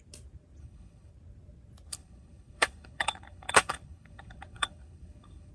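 Small glass spice jars clinking as they are set down and picked up on a metal tray: a few short, sharp clinks and taps, loudest in the middle.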